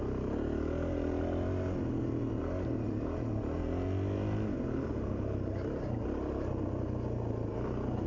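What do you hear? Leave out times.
Suzuki DR-Z400's single-cylinder four-stroke engine running steadily under way on a dirt trail.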